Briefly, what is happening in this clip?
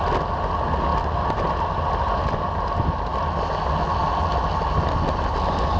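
Wind rushing over the microphone of a camera on a moving road bike, over a steady rumble of tyres and road vibration.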